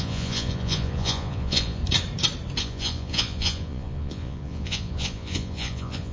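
Large kitchen knife cutting through a knob of fresh ginger held in the hand: a quick, uneven series of short crisp cuts, about two to three a second.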